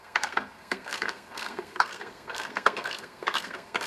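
Ratcheting wrench clicking in short irregular runs, several sharp metallic clicks a second, as the screws holding the engine's top cover and fuel tank are backed out.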